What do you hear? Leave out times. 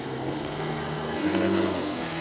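Engine of a 78-inch Extra radio-control aerobatic plane running up with its propeller.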